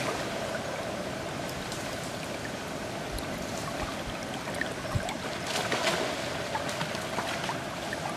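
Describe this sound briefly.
Toque macaques splashing as they jump and drop into a shallow river, several sharp splashes.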